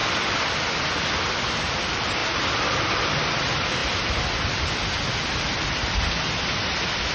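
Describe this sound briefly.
Heavy rain pouring down steadily on trees, grass and a flooded driveway, an even hiss.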